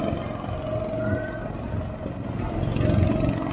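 Go-karts running on the track, their small engines making a steady drone.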